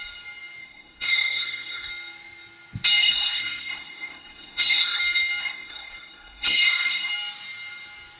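A high-pitched bell struck four times, about every two seconds, each stroke ringing and fading away: a sacristy bell marking the priest's entrance for Mass.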